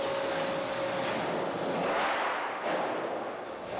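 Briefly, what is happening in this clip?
Sawmill machinery running loudly and continuously: a steady whine over a dense rushing noise.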